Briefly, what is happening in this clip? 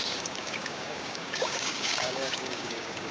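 Shallow pond water splashing and sloshing as hands grope through it, in a few irregular splashes over a low steady lapping.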